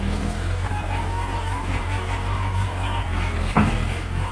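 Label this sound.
backhoe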